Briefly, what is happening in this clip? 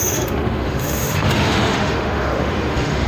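Shimano Nasci 500 spinning reel being worked by hand.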